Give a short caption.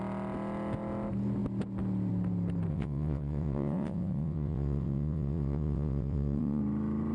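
Supercharged 427 cubic-inch V8 of a Shelby Super Performance Cobra driven hard around a track, heard from the open cockpit.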